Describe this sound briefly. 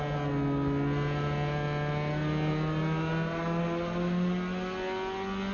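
Four-cylinder Mini Stock race car engine at racing speed, heard from inside the cockpit.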